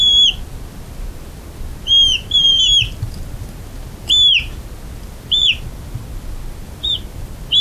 Two baby chickens gently peeping